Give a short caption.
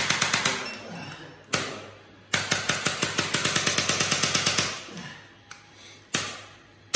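Handheld electric chiropractic adjusting gun firing a rapid train of sharp clicking thrusts against the upper back.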